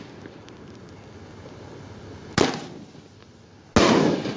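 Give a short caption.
Consumer aerial firework cake firing shot after shot.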